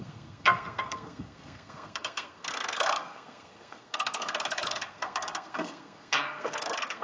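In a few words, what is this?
ratchet wrench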